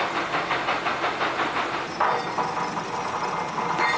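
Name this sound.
factory machinery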